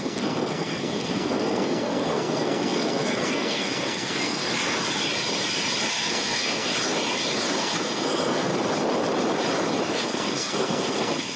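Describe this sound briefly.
Eurofighter Typhoon's twin jet engines running as it taxis: a loud, steady roar with a faint high whine.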